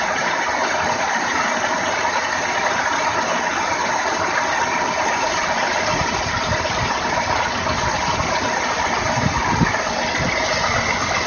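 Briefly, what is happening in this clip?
Electric paddle wheel aerator running, its paddles churning and splashing the water in a dense, steady rush with a faint motor hum underneath.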